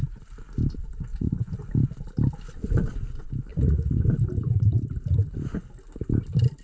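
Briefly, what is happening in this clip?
Muffled underwater noise picked up during a dive: a rapid, irregular run of low thumps and knocks from water and movement.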